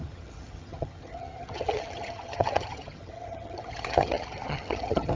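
A hooked largemouth bass thrashing and splashing at the water's surface beside a fishing boat, with several sharp knocks spread through the fight.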